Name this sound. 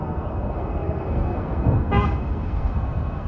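car horn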